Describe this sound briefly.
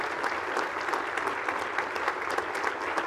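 Audience applauding.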